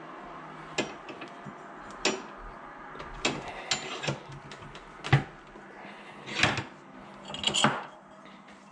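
Irregular metal knocks and clanks as a copper pipe is handled in a bench vise and the vise is opened, about eight in all, the loudest near the middle. A steady low hum runs under the first half.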